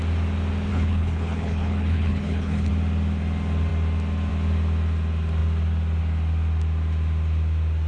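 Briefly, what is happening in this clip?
A harbour ferry's engine running steadily while underway, a deep, even drone, with the rush of water along the hull.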